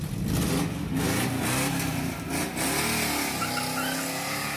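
ZAZ-968M Zaporozhets's rear-mounted air-cooled V4 engine revving as the car pulls away and drives off. Its pitch rises and falls over the first few seconds, then steadies as the car moves away.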